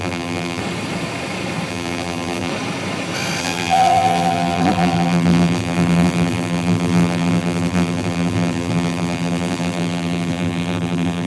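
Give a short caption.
Cessna 172's engine and propeller running at low power on approach.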